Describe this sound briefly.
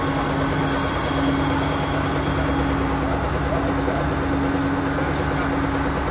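Stadler GTW diesel multiple unit's engine running steadily at idle as the train stands at the station, a low hum with a slightly pulsing tone.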